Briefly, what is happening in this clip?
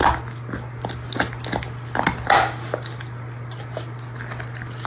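German shorthaired pointer gnawing a beef soup bone: irregular cracks and crunches of teeth on bone.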